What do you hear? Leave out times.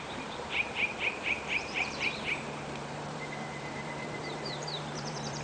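Several songbirds singing.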